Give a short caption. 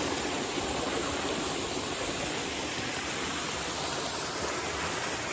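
The water of a mountain torrent, the Arcinasso, rushing and splashing over small cascades into rock pools.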